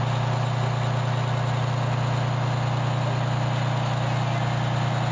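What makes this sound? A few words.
diesel engine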